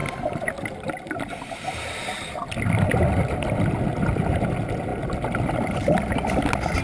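Underwater sound through a GoPro housing on a scuba dive: a quieter stretch, then from about three seconds in a louder low bubbling rush of a diver's regulator exhaust bubbles, with a couple of sharp clicks near the end.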